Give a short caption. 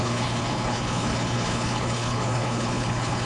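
Aircraft in flight: the engine drones steadily with a strong low hum, unchanging in pitch and loudness.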